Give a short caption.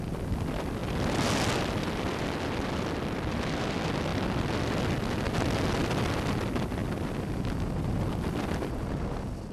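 Wind rushing over the onboard camera microphone of a Strix Stratosurfer FPV plane in flight.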